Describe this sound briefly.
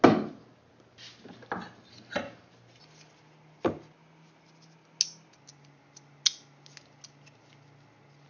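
Small hammer tapping a pin punch to drive a pin in a Tokarev TT-30 pistol held in a vise.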